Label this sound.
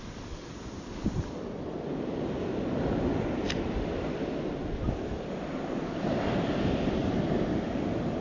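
surf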